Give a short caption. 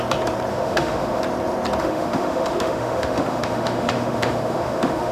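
Typing on a slim USB membrane keyboard: a fast, irregular run of soft key clicks. A steady hum from the running TRS-80 Model II lies underneath.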